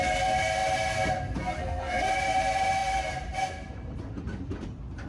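Steam whistle of the coal-fired steam locomotive Myron H. blowing two long blasts over the running noise of the train. The whistle stops about three and a half seconds in, leaving the quieter rolling of the train.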